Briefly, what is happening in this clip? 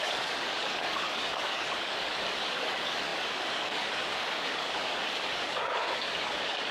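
Water trickling and dripping down a wet rock face, a steady splashing hiss.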